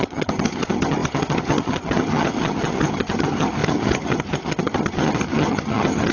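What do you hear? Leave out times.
A 100-shot 'Aftershock' firework cake.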